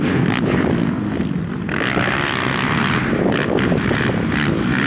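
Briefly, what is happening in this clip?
Racing ATV (quad) engines revving and running hard on a motocross track.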